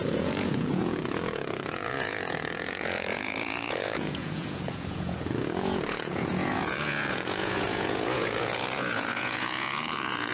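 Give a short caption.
Several motocross bikes racing past, their engines revving up and down as the riders work the throttle and shift, with the pitches overlapping and rising and falling throughout.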